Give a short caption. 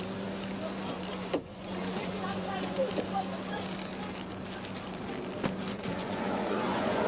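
Police dash-camera audio: indistinct, muffled voices over a steady hum and wind and road noise.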